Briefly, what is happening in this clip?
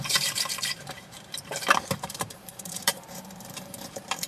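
Clattering and scraping of tile-grouting work.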